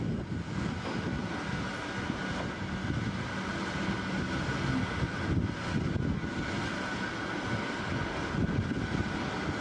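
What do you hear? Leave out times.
South Western Railway electric multiple unit moving slowly under the footbridge: a steady electric hum with a high whine over continuous wheel rumble.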